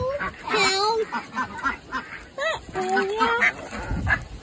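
Ducks quacking in short, repeated calls, mixed with a young child's wordless voice.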